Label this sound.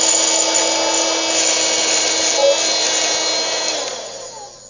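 vacuum cleaner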